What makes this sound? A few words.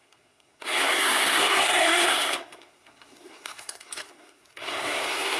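electric winch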